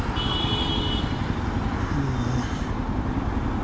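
Steady rumble of road traffic, with a short high-pitched vehicle horn sounding for about a second near the start.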